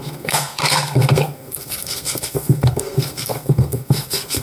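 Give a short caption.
Paper scraps rustling and being handled on a glass craft mat, with irregular taps and clicks as an ink blending tool is dabbed over them.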